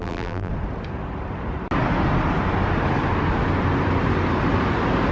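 Outdoor city street ambience with a low rumble of traffic. About one and a half seconds in, a louder, even rushing noise starts abruptly.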